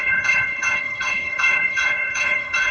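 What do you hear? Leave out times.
Railroad grade-crossing warning bell ringing in rapid, evenly repeated strikes, starting suddenly, sounding the warning that a train is approaching the crossing.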